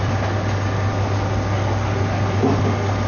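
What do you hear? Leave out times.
Steady low hum of a commercial kitchen.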